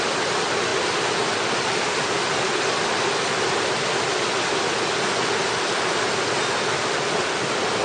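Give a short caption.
Small rocky mountain stream rushing steadily over stones and riffles close by: a loud, continuous, even water noise.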